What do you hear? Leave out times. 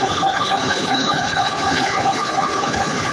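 Paris Métro MF 67 train running on steel rails through the station, a dense rumble with several steady high whining tones from the motors and wheels.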